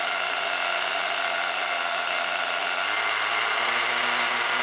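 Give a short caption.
Tamiya TGX 1/8-scale RC car's small nitro glow engine idling steadily.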